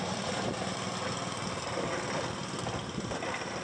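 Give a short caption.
Pickup truck engine running steadily as the truck works through the snow, a low even hum under wind noise.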